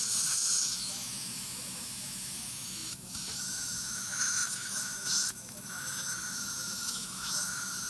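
Dental surgical suction tip hissing steadily as it draws air and blood from the implant site, with two brief dips in the hiss.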